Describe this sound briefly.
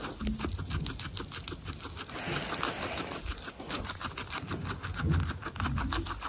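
Silkie guinea pig chewing dandelion leaves: a faint, rapid run of small crunches and tearing sounds as it bites and grinds the greens.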